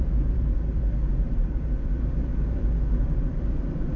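Mazda Roadster RF driving on a winding road: the steady rumble of its four-cylinder engine and tyres.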